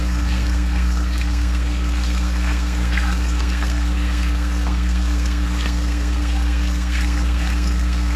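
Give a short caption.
Steady trickle of water from the pool and spa over a low electrical hum, with faint scattered ticks.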